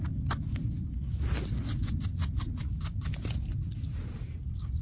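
Small knife scraping and trimming soil off a porcini mushroom's stem: a run of short crisp scrapes, thickest from about one to three seconds in, over a low steady rumble.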